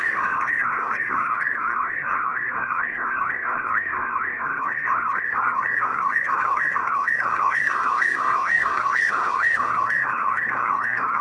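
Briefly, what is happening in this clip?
Shortwave data broadcast sending a colour picture in Fldigi's MFSK image mode, heard through an Icom IC-R8600 receiver.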